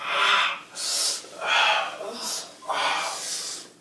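A person breathing hard: about five loud, ragged breaths in and out in quick succession, each a noisy rush of air.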